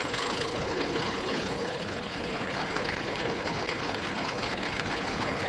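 Kubota compact tractor's diesel engine running steadily, driving a PTO post hole auger as it begins boring into dry, clay-laden soil. It is struggling to dig.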